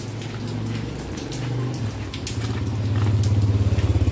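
A motorcycle engine approaching, its low hum growing louder and taking on a fast, even beat in the second half, with rain dripping and splashing around it.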